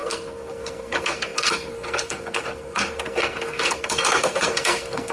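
Irregular sharp clicks and taps of small metal hardware being handled while fitting a nut and bolt on a motorcycle lower-fairing mount, with a quicker cluster of clicks about four seconds in.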